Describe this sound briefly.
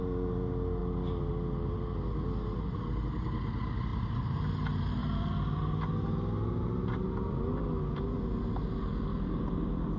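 Sport motorcycles running in a pit lane: a steady close engine idle under the engines of other bikes that rev up and fall back as they ride off one after another.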